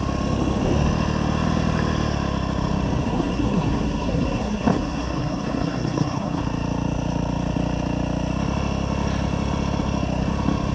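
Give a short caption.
2024 Yamaha YZ250F dirt bike's single-cylinder four-stroke engine running at a steady, even pace as the bike is ridden along.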